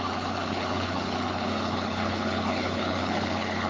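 Minneapolis-Moline farm tractor engine running steadily under load while pulling a weight-transfer sled, with an even, unchanging pitch.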